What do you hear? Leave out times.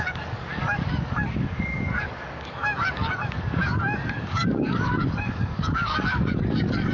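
A flock of Canada geese honking.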